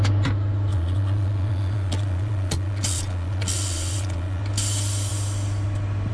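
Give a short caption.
Steady low electrical hum in a powered-up Phenom 300 cockpit with the engines not yet started. Scattered clicks of cockpit switches and controls being set punctuate it, along with a few short bursts of hissing.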